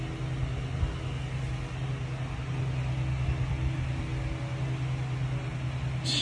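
A steady low mechanical hum, with one brief high-pitched sound near the end.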